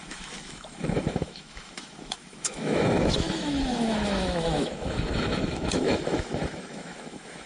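Baitcasting reel spool spinning out as a lure is cast: a whirring whine that falls steadily in pitch for about a second and a half, then stops abruptly. Sharp clicks from the reel and a rustle of grass come before it, and another sharp click comes a second after it.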